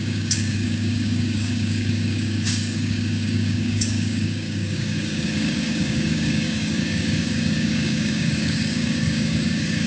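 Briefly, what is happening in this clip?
Large shop machine turning a giant diesel engine crankshaft, running with a steady mechanical hum.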